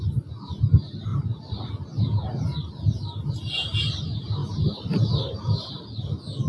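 Birds chirping faintly in the background: a steady run of short, high chirps, several a second, loudest about four seconds in. A couple of faint clicks sound underneath.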